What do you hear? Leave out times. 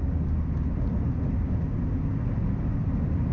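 Steady low rumble of a Taiwan Railway Puyuma Express tilting electric train running along the line.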